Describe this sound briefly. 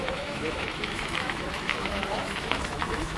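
Footsteps on a path, heard as irregular light ticks, with indistinct voices of people nearby.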